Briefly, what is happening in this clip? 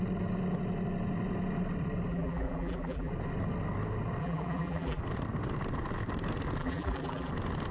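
Sand rail's engine running steadily under load while driving over sand dunes, its note shifting up and down slightly as the throttle changes.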